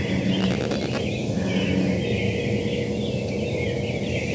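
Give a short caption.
A steady buzzing hum from the Casting Solutions foundry, with a steady higher harmonic above it, carrying from a distance.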